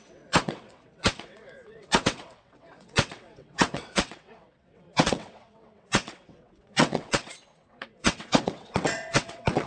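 Rifle and pistol gunfire from shooters on a range line: single shots at uneven spacing, about sixteen in ten seconds, sometimes two or three in quick succession, each crack trailing off in a short echo.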